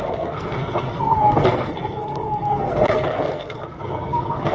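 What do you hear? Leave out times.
Underwater water noise beside a boat hull, with many short wavering whistle-like tones and several sharp clicks or splashes scattered through it.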